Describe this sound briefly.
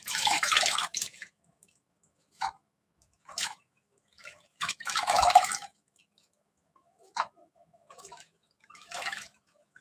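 Sliced onions being rinsed by hand in a plastic tub of water: water splashing and sloshing in short, irregular bursts as the hands squeeze and swish the onion slices.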